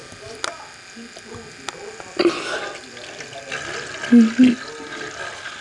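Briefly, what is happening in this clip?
Water tornado maker running: its small motor spins the water in the cylinder into a vortex.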